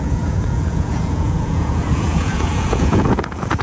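Steady engine and road rumble heard inside a moving camper van's cabin, with a few short clicks shortly before the end.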